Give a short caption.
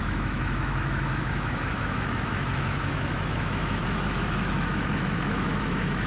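LLY Duramax 6.6-litre V8 turbo-diesel with a 64mm turbo and 3-inch downpipe, straight-piped, idling steadily just after its first start to warm up and circulate oil.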